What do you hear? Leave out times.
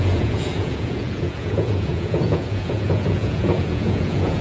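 A moving pickup truck, heard from its open cargo bed: a steady low engine drone with road noise.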